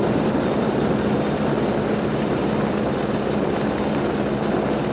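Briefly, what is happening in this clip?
Large military helicopter hovering.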